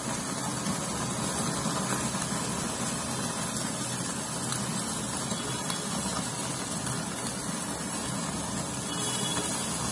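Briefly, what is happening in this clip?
Marinated chicken pieces sizzling on a wire mesh grill over an open gas burner flame, with the burner's steady hiss underneath as the chicken chars.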